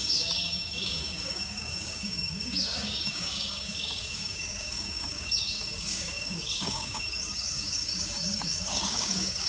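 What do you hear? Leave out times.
Forest insects, crickets or cicadas, keep up a steady high-pitched drone.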